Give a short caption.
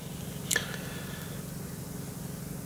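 A low, steady hum inside the car's cabin.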